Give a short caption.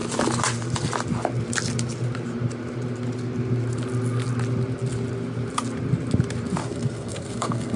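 Hands handling paperback manga volumes: pages flipped and books and their plastic shrink-wrap shifted, giving scattered rustles, crinkles and a few sharp taps, the loudest late on, over a steady low hum.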